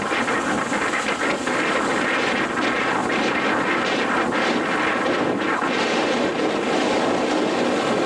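Storm wind blowing over a choppy sea: a steady rushing noise that swells and eases in gusts.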